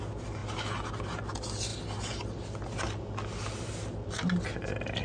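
Paper handling: a translucent sheet in a journal is turned over and the pages are rubbed flat by hand, making several soft, brief rustles. A steady low hum runs underneath.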